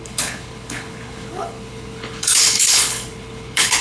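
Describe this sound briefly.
Several short clattering handling noises.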